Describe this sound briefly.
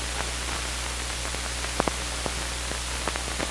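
Old film soundtrack noise: a steady low hum and hiss, with scattered faint clicks and pops from the worn print.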